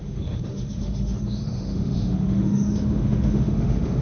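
Car engine and road noise as a steady low hum inside the cabin while driving slowly. A bird chirps over it in the first three seconds: a quick trill of about six high pips, a short high note, then a falling whistle.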